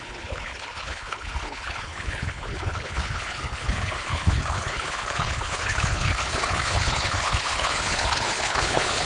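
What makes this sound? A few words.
water spout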